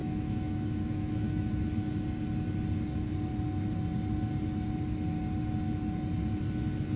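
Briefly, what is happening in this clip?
Jet airliner engines at takeoff thrust: a steady, loud low rumble with a constant humming tone running through it.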